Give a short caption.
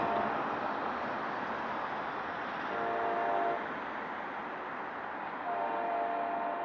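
Multi-note horn of a CSX local's lead EMD locomotive.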